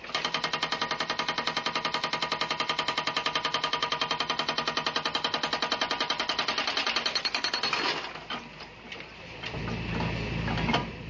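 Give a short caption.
Hydraulic breaker on an excavator arm hammering a reinforced concrete block.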